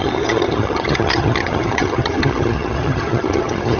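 Scattered light clicks and taps from a plastic flip phone being handled, over a steady low background hum.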